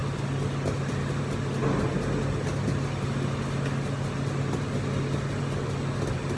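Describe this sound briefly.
Steady low hum of kitchen machinery.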